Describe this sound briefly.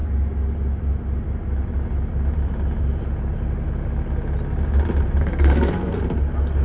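Dennis Trident 2 double-decker bus with Alexander ALX400 body, heard from inside while driving along.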